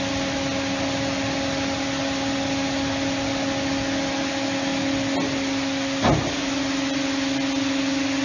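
1971 Boldrini Ribo 18 flanging machine running, a steady motor hum with a low drone, and a single clunk about six seconds in.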